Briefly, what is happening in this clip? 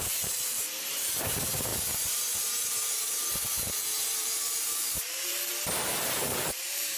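Angle grinder spinning up and cutting into a steel box-section tube, a loud grinding rasp over the motor's whine, which dips under load.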